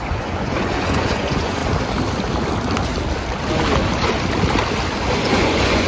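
Wind noise on the microphone over the steady rush of fast, churning river water in a dam's tailwater.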